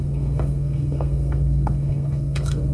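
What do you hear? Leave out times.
A person biting and chewing banana close to the microphone: scattered small mouth clicks and smacks over a steady low hum.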